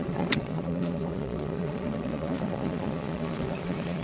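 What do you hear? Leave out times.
An engine idling steadily.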